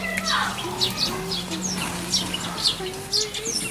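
Small birds chirping in many quick, short, high notes over a steady low hum.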